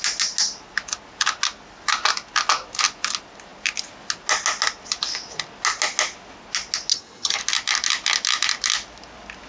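Hard plastic toy pieces clicking and tapping as they are handled, in a string of short, sharp clicks at an uneven pace, with a quick run of clicks about seven and a half seconds in.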